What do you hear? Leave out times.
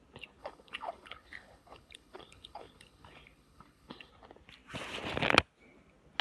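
Scattered small clicks and crunching noises.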